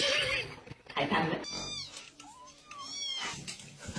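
A cat meowing: several drawn-out calls that rise and fall in pitch.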